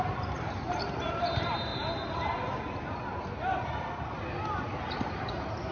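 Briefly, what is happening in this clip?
A basketball bouncing and being dribbled on a hardwood gym floor, over the indistinct chatter of players and spectators in a large, echoing hall. Brief high squeaks come several times, the kind made by sneakers on the court.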